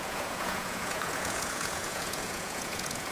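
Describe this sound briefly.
HO-scale model train running past close by: a steady rushing rumble of metal wheels rolling on the track.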